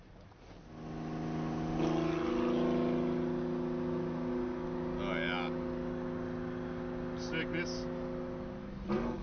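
A car engine running at a steady speed, a constant low drone that sets in about half a second in and stops shortly before the end.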